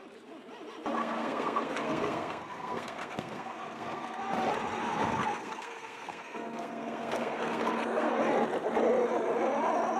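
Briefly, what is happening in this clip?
A 1/6-scale remote-control model truck driving.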